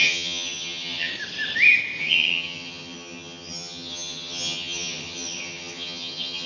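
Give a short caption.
Several songbirds singing, a busy run of quick chirps and short trills with some notes stepping down in pitch, over a faint steady outdoor hiss.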